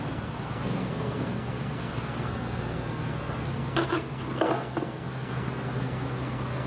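Chevrolet Silverado's Duramax diesel engine idling steadily after its sled pull. A couple of short, sharp sounds come about four seconds in.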